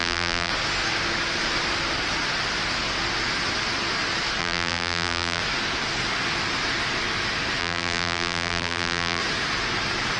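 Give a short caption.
Machinery of a puffed-snack production line running: a steady mechanical noise with a faint humming tone that comes and goes.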